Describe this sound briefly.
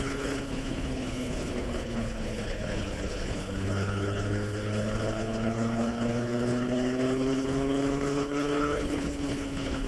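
Benelli 302R's parallel-twin engine pulling through the gears on a winding road.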